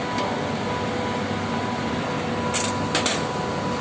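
Steady mechanical hum of running air-conditioning plant machinery, with a thin steady whine. A few short clicks and rustles about three seconds in as the multimeter and test leads are handled.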